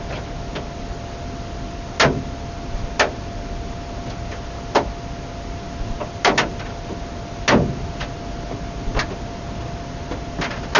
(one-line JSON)
{"title": "Mangerton Road, Muckross - hailstones and waterdroplets on a van roof", "date": "2018-01-25 13:00:00", "description": "Recorded with a Zoom H4 inside a van. Begins with a shower of hailstone hitting the roof followed by the falling of the accumulated droplets from the tree above the vehicle. Slight hum from recorder due to age.", "latitude": "52.02", "longitude": "-9.48", "altitude": "121", "timezone": "Europe/Dublin"}